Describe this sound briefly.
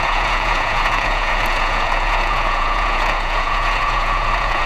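B-Mod dirt track race car's V8 engine heard from inside the cockpit, running steadily with little change in pitch.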